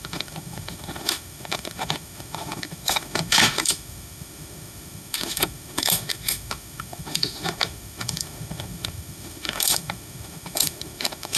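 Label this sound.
toy robot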